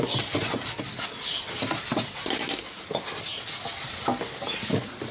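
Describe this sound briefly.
Metal tools and copper tubing clinking and tapping irregularly during work on a deep freezer's compressor pipework.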